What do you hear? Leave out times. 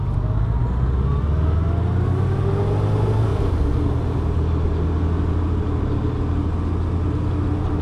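1999 Suzuki Hayabusa's inline-four engine heard from the rider's seat with wind rush.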